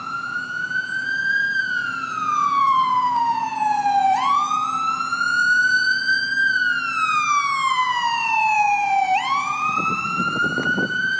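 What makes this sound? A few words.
ambulance siren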